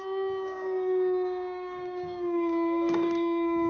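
A dog howling: one long, steady howl held at a single pitch, with a short sharp knock about three seconds in.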